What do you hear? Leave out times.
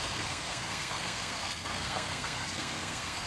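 Steady rain falling on tropical foliage, an even hiss of drops on leaves.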